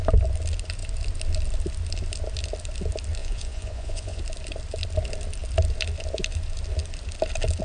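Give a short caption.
Muffled water noise from a camera held under the sea: a low rumble with scattered knocks and clicks.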